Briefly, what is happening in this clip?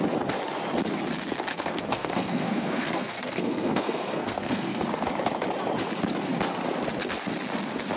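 A 70-shot salute firework cake in a wooden box firing.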